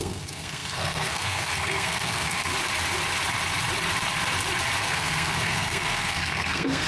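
Sauce of soy sauce, oyster sauce and calamansi juice poured into a hot pan of sautéed onion rings, setting off a steady sizzle that builds about half a second in. A single sharp knock near the end.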